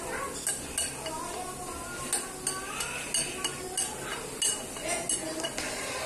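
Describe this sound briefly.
Metal wire whisk clinking and scraping against a glass mixing bowl as thick semolina cake batter is scraped out.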